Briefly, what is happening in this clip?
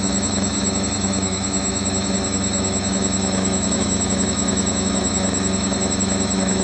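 Quadcopter's four brushless outrunner motors (Suppo 2212 1200kv) spinning 8x4.5 propellers in flight, heard close up from a camera fixed to the frame. The motors run steadily with a few brief, small shifts in pitch as the throttle changes, and a constant high whine sits over them.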